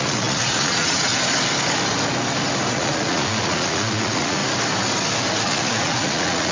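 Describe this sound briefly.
Antique tractor engine idling steadily, with no revving or changes in pace.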